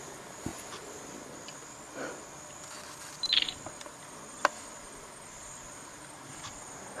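Steady, high-pitched chirring of insects in the bush, with a few short soft rustles and clicks over the top.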